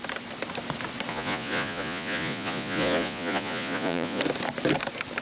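Rain falling steadily: a constant hiss dotted with many sharp drop ticks.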